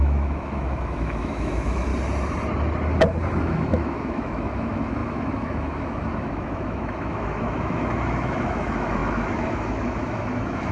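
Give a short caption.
City street traffic noise.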